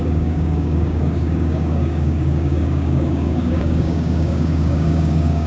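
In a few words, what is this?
engine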